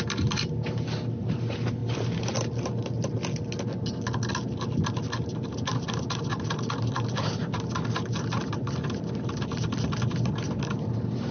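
Light, irregular clicks and taps of small metal and plastic parts handled by hand at the carburetor throttle linkage of a 52cc two-stroke outboard engine while its throttle return spring is fitted. A faint steady hum lies underneath.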